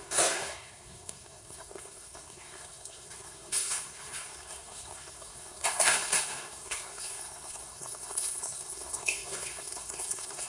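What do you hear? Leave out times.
Mathri deep-frying in hot oil on a medium-low flame, giving a steady bubbling sizzle.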